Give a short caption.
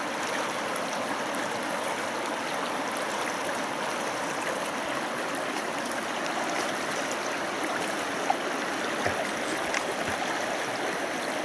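Steady rushing of a fast taiga river's water.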